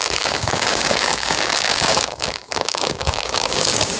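Wrapping of a small package crinkling as it is handled and opened, a dense run of quick crackles with a short break a little past halfway.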